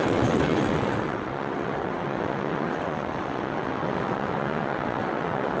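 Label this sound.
freight train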